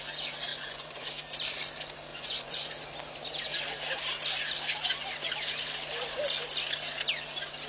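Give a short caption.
Birds chirping and peeping in quick high-pitched runs, with a steady low hum underneath.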